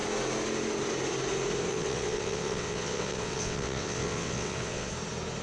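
Belgian HLE 11 electric locomotive departing and going past close by in an underground station: a loud, steady drone with a strong mid-pitched hum over rumble. It starts suddenly as the locomotive comes level and eases slightly toward the end.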